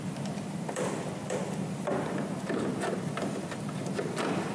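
A handful of light, separate clicks and taps of pliers working a spring hose clamp and pulling the rubber fuel line off its fitting, the loudest click near the end, over a faint steady hum.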